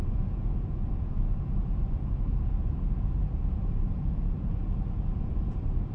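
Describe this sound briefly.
Low steady rumble of a car waiting in stopped city traffic.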